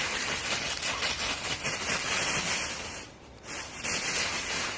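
Dry fallen leaves crunching and rustling as a dog runs and romps through a deep leaf pile. The crackling breaks off briefly a little past three seconds in, then resumes more quietly.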